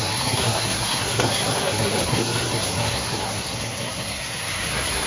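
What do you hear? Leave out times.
Water running in a stream or irrigation ditch, a steady rushing hiss.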